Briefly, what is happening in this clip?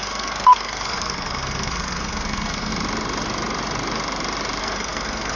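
Old film projector running: a steady mechanical whir with a low rattle, with scattered clicks and pops of film crackle.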